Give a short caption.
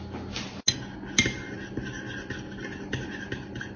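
Metal spoon stirring melted butter glaze in a small ceramic ramekin.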